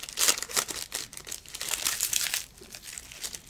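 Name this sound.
foil wrapper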